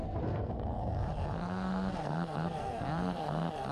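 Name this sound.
chainsaw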